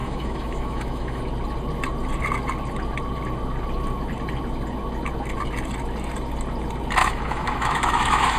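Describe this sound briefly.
Plastic and die-cast toy train pieces being handled at a toy crane set: scattered small clicks and knocks.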